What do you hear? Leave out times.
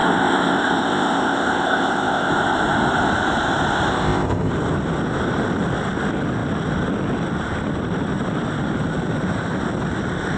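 Ocean surf breaking on a sandy beach, a steady rushing noise, with wind on the microphone.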